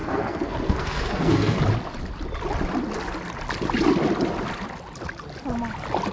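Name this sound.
kayak paddle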